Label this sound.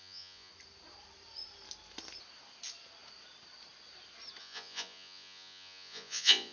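ratchet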